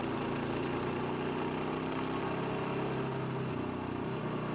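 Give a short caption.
Kawasaki KLR650's single-cylinder four-stroke engine running as the motorcycle rides along, its pitch stepping up and down with throttle and gear changes.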